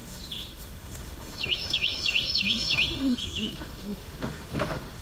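A songbird singing a quick run of about ten high chirps lasting under two seconds, followed by a faint thin whistle. A few soft knocks come near the end.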